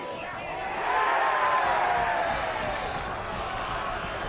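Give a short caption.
Football crowd at a match.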